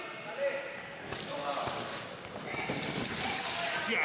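Vinyl-covered foam gym mats sliding and scraping across a sports hall floor as students race on them: a hissing scrape about a second in and again, longer, in the second half, with voices and footfalls echoing in the large hall.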